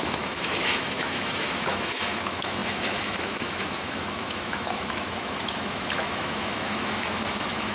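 Puppy licking and chewing a small ball of frozen dog sherbet, with small wet clicks of tongue and teeth. A sharp click about two seconds in and another shortly after stand out.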